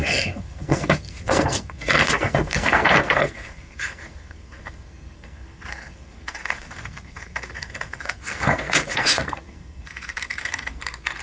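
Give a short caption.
Scissors cutting through a sheet of printed paper, a run of short snips and paper rustles.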